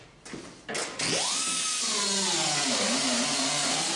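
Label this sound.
die grinder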